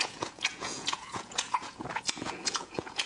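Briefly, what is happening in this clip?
Close-miked eating of luosifen rice noodles.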